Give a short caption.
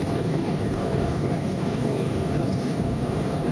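Steady cabin noise of an Embraer E175 in its climb after takeoff, heard inside the cabin: the deep rush of its GE CF34 turbofans and the air over the fuselage, with a faint steady whine running through it.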